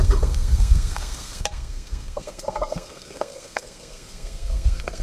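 Diced green beans, carrots and peppers sizzling in oil in a metal frying pan over a wood fire, with scattered clicks and scrapes of the vegetables being stirred. A low rumble runs under the first couple of seconds and then fades.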